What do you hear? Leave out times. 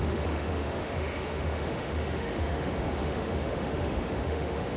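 Surf breaking on a sandy beach.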